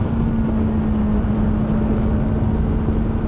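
Motorcycle engine running at a steady cruising speed, holding one even note, with wind rushing over the microphone.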